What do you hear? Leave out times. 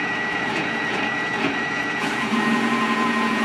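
Nokka wood chipper with newly fitted power feed rollers running steadily, with a constant thin high whine over the machine's hum. Its note changes briefly a few times, with an odd short knock.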